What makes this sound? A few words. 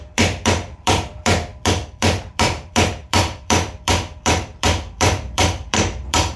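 hammer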